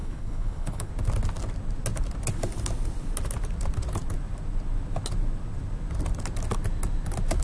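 Typing on a computer keyboard: short runs of quick key clicks broken by pauses.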